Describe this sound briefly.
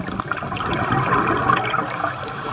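Scuba regulator breathing heard underwater through a camera housing.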